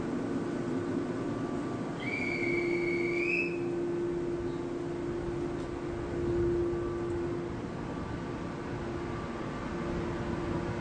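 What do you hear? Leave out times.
419 series electric train standing at a platform with a steady hum from its equipment.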